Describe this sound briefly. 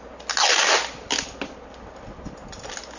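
Clear packing tape being pulled off the roll in several short, loud rips, with smaller crackles of tape and cardboard between them.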